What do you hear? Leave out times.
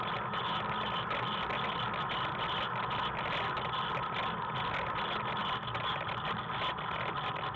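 Tricycle rolling along an asphalt street: a loud, steady noise of its wheels and frame that does not let up.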